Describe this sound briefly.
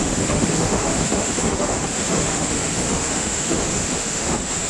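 Khandadhar waterfall in heavy spate after rain: a steady rushing roar of a large volume of water pouring down a broad rock face.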